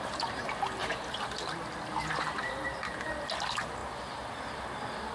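A kea dabbling in a shallow muddy puddle, making small splashes and drips with its beak. The splashing ends with a louder burst about three and a half seconds in.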